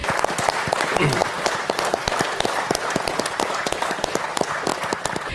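A roomful of people applauding in a parliament chamber, a dense steady clapping that swells in just after the start and is cut off shortly before the end.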